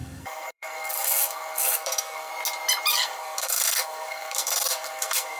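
Scattered short rubbing and scraping sounds of hand work on a wooden birdhouse, over a faint steady hum.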